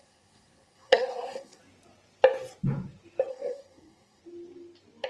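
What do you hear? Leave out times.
A spoon knocking and scraping against a metal pan as fried carrot strips are tipped out onto rice. There are about six sharp knocks, each ringing briefly.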